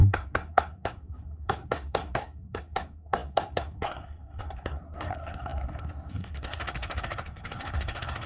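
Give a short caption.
Small hard toys being handled: clicks, knocks and clattering.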